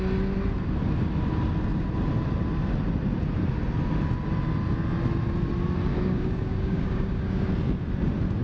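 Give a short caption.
Yamaha FZ1's inline-four engine running on the move.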